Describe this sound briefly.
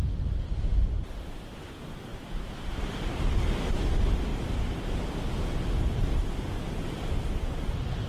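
Storm-driven surf breaking against a concrete sea wall, with wind buffeting the microphone in a low rumble.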